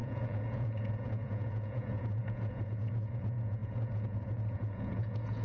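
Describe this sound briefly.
Steady, loud low rumble of wind and road noise on a handlebar-mounted GoPro as a bicycle rides along a wet city street.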